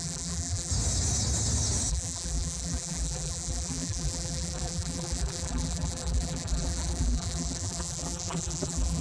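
A steady, high-pitched chorus of insects trilling, with a low rumble underneath.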